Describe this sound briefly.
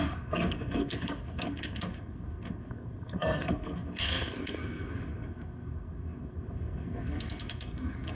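Ratchet wrench and socket clicking and clinking as a new spark plug is threaded in and snugged up in a Honda Pioneer 700-4's cylinder head.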